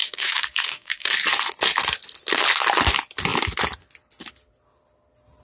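A baseball card pack's wrapper being torn open and crinkled by hand. The crackling stops about four seconds in as the cards come out.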